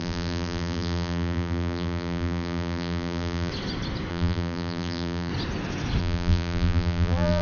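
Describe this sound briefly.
Wind buffeting the microphone: an uneven low rumble, with scattered faint high chirps.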